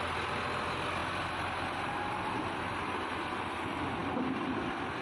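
Diesel engine of a white UD Quester tractor truck running steadily at close range as the truck creeps slowly past.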